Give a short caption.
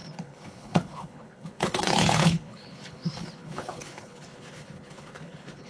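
Cardboard mailer's perforated tear strip being pulled open by hand: faint handling and a few light clicks.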